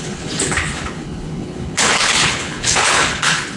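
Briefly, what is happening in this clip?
A cloth towel rubbing and wiping small steel rifle parts clean of powder residue: three short bursts of scuffing.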